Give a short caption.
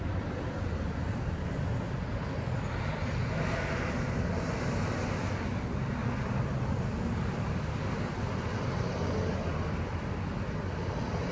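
Road traffic passing: heavy-haul semi trucks with diesel engines running and tyres on the road roll by among cars, the noise rising and falling as each vehicle goes past.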